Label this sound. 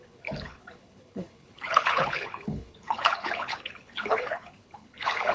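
wading water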